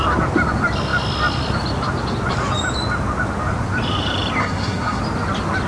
Mouth of the White River, W. Hanson St. near Thompson St., Whitehall, MI, USA - Saturday Serenade
A large variety of waterfowl and songbirds call to each other. A family passes by, including two children with scooters, headed to one of the many nearby parks. To the west, across White Lake, Montague's fire siren sounds to mark 12 noon. Stereo and shotgun mics (Audio-Technica, AT-822 & DAK UEM-83R), recorded via Sony MDs (MZ-NF810 & MZ-R700, pre-amps) and Tascam DR-60DmkII.
30 April, 11:55